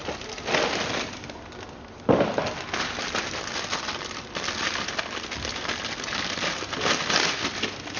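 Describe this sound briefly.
Crinkly plastic wrap and a cardboard box being handled as a new panel air filter is slid out of its box and unwrapped, a dense run of crackling and rustling with quick clicks.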